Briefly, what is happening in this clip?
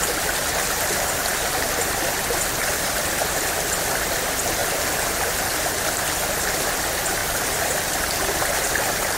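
Creek water running steadily over its bed.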